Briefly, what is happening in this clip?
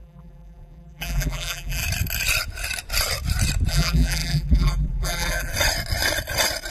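A large knife blade being ground back and forth on a wet rock to sharpen it.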